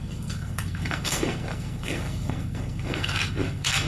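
Close-up crunching and chewing of Flamin' Hot Cheetos, with a few irregular crisp crunches, the sharpest near the end, over a steady low hum.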